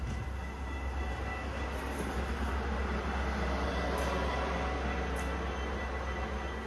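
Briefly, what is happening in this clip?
Metra commuter train of stainless-steel bi-level cars rolling along a station platform, with a steady low diesel drone.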